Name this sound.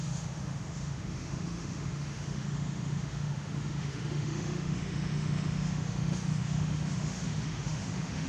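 background noise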